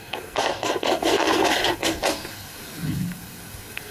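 Sharp metal clicks and short scrapes as a metal rebuildable dripping atomizer is twisted and handled on a box mod, in a quick run from about half a second in to just past two seconds, then a single sharp click at the end.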